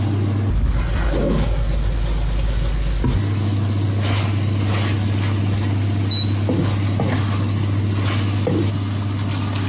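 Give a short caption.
Vegetables and sliced sausage sizzling in a nonstick frying pan, with short clicks and scrapes of a wooden spatula as they are stirred, over a steady low hum.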